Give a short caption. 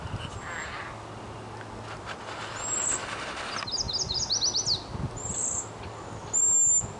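Songbirds singing outdoors.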